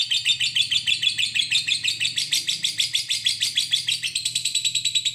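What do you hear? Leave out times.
A lovebird's long chattering trill (ngekek panjang).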